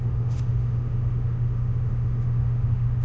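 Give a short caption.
Steady low mechanical drone of a running machine, unchanging throughout, with a few faint clicks late on.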